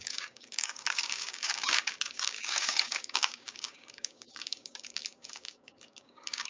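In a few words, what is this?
foil wrapper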